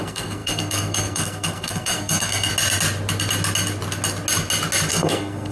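A metal wire whisk clinking quickly and irregularly against a bowl as mayonnaise-based sauce is stirred together, with a faint steady hum underneath.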